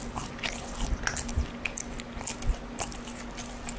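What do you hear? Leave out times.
Close-miked chewing of a crinkle-cut french fry: a quick, irregular run of small crunches and wet mouth clicks.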